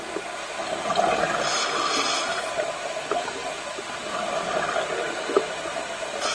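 Scuba diver breathing through a regulator underwater: recurring hissing breaths and gurgling exhaust bubbles. A steady low hum cuts in suddenly near the end.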